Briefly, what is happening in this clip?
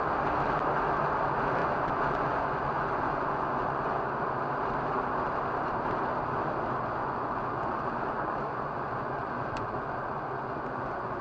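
Mazda RX-8's two-rotor rotary engine running at speed with heavy road and wind noise, heard from inside the cabin, gradually getting quieter.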